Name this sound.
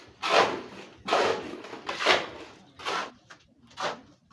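scraping tool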